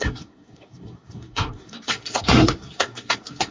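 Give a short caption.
A deck of oracle cards being shuffled and handled: a run of quick card clicks and flicks.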